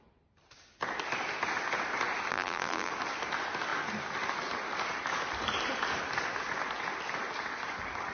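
Small audience clapping. It starts suddenly about half a second in and fades out near the end.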